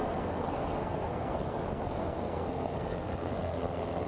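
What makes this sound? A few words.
airplane engine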